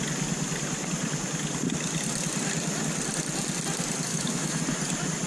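Steady outdoor background noise with a constant high-pitched hum running through it, and one soft knock about one and a half seconds in.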